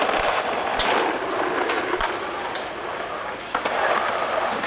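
Skateboard wheels rolling over concrete, with several sharp clacks of the board hitting the ground.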